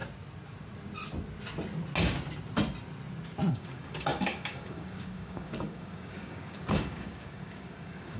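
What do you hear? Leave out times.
Irregular clicks and knocks from a coin-operated claw machine being played, over a steady low hum.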